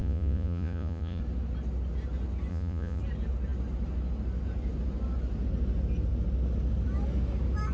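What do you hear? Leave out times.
Steady low rumble of a coach bus on the move, heard from inside the passenger cabin: engine and road drone.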